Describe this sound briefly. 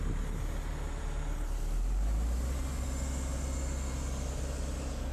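Diesel engine of a Volvo EC140BLC crawler excavator running steadily, heard close to the machine.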